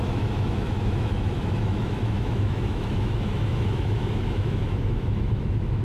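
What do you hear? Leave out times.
Steady low rumble of a car driving on a snow-covered road, heard from inside the cabin: engine and tyre noise.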